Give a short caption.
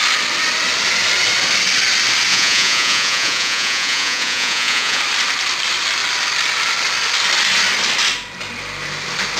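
Lego trains running over plastic track: a steady rattling whir of small train motors and wheels, broken by several louder clatters along the way.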